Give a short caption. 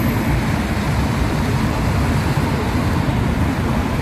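Steady road traffic noise.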